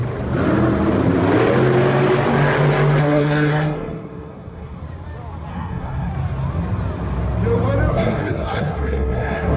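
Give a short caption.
Monster truck engines revving hard and racing, loud and rising and falling in pitch.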